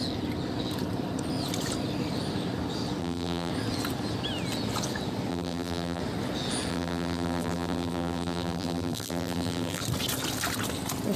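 Water sloshing and dripping around a small boat as a wet gill net is pulled in over the side, with a few sharp knocks and splashes in the last couple of seconds. Faint bird chirps are heard behind.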